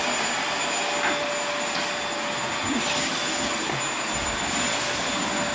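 Corded stick vacuum cleaner running steadily as it sucks up dry cereal from a hard kitchen floor. Its motor gives a constant hum with a thin, high whine, and there is one short click about a second in.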